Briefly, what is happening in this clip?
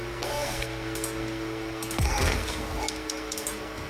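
Computer mouse clicks and scroll-wheel ticks with keyboard taps, faint over a low steady hum.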